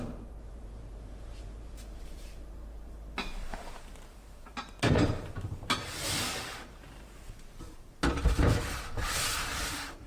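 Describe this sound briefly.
Pots, pans and metal pan-rack parts being handled and set down in a kitchen cabinet: scattered clanks, clinks and knocks of metal.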